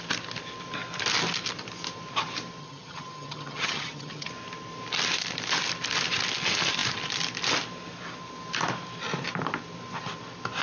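A plastic zip-top bag crinkling and rustling as a handful of carrot peels is pushed into it, followed by peeled carrots and a kitchen knife being handled on a plastic cutting board, with a few light knocks.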